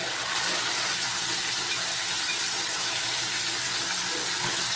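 Steady sizzling hiss of food cooking in pans on the stove, the chayote cooking off the last of its water.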